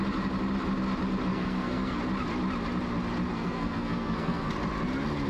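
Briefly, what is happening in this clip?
Two-stroke engine of a 1989 Kawasaki B1 motorcycle under way.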